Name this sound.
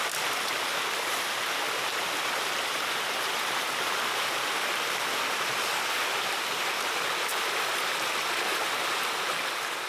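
stream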